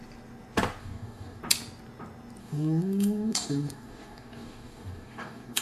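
A metal fork clinks a few times against a glass baking dish. About three seconds in comes a loud closed-mouth "mmm" hum of enjoyment through a mouthful of food; its pitch rises, then drops back.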